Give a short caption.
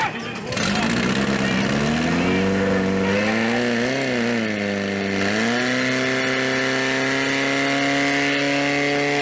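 Portable fire-pump engine running at high revs under load as it drives water to the hoses.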